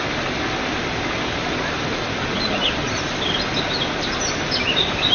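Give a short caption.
Steady rushing background noise by the otter pond.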